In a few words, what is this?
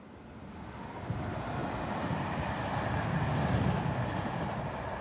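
passenger train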